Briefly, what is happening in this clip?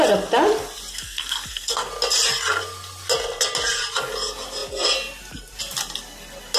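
Strips of sun-dried gourd peel deep-frying in hot oil in a metal pot, sizzling, while a steel slotted spoon stirs them with repeated scrapes and clinks against the pot.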